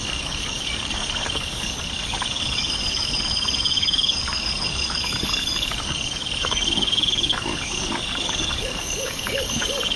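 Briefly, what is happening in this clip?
Night insect chorus of crickets and katydids.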